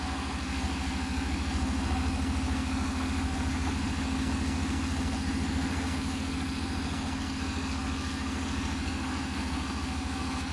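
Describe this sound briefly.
Large sawmill band saw running steadily with a constant hum while a small teak plank is ripped lengthwise through the blade, the cutting adding a continuous hiss over the machine's drone.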